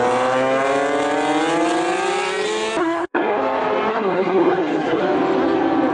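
Racing motorcycle engine accelerating hard, its pitch climbing steadily for about three seconds. It cuts out for a moment about three seconds in, then high-revving racing motorcycle engines continue.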